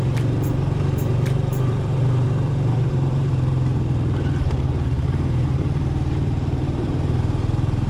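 Motor vehicle engine running steadily at low speed, a constant low hum that holds at one pitch throughout.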